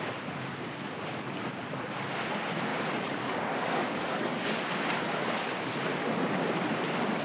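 Steady wind buffeting the microphone over choppy sea waves.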